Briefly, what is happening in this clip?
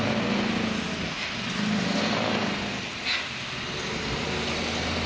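Scania R500 V8 diesel truck engine clattering as it approaches slowly, a low steady engine note growing louder as the truck nears.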